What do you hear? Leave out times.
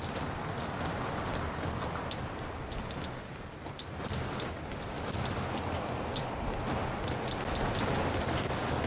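Recorded raindrops dripping on a porch, many copies layered and panned around the listener.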